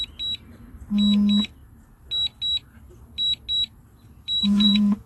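DJI Mini 2 remote controller's alert beeping: short high double beeps repeating about once a second, with a lower buzz twice. It is the warning that sounds during return-to-home under a strong-wind alert.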